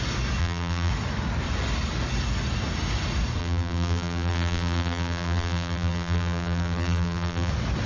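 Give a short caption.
A CSX unit grain train of covered hopper cars rolling over a steel elevated trestle: a steady low rumble of wheels on rail.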